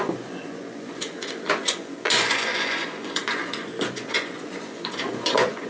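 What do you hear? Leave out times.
Clicks, knocks and clatter of a screw clamp and spacer block being handled as a homemade sharpening jig is clamped to a table.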